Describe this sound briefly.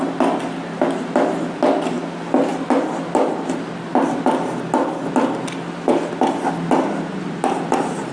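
Chalk on a blackboard, writing numbers and exponents.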